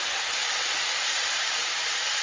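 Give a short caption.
Green apple pieces sizzling in hot spiced oil in a pan, a steady sizzle that slowly dies down.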